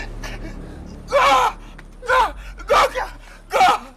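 A girl crying out in distress, four short high-pitched gasping cries in the second half, during a struggle.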